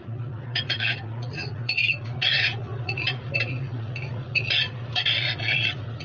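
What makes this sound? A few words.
spoon and bowl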